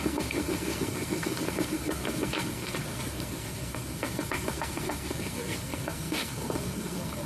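Hand rolling soft white clay into a thin snake on a wooden tabletop: faint, irregular little taps and rubs of fingers and nails against the wood, thinning out near the end.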